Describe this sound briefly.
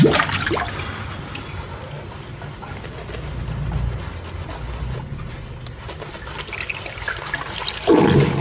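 Water splashing and dripping as wet hands are worked over the face, with scattered small clicks.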